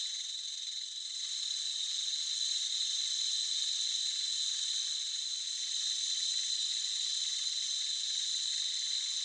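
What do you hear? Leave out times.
Deckel FP1 milling machine running a slitting saw through a small metal bracket to cut a slot.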